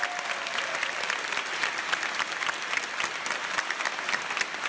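Concert audience applauding: dense, steady clapping from many people. A last held instrument note dies away in the first half second.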